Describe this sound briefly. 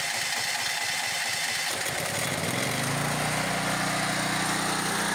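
Firman H07552 portable generator's single-cylinder engine running on natural gas with the choke on, just after starting.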